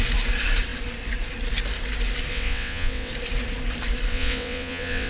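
Wind rumbling on the microphone over a boat on open water, with a faint steady hum underneath and scattered light clicks and small water slaps.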